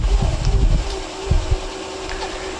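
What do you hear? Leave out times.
Truck-mounted NightScan light mast lowering itself into its stowed position on auto-stow.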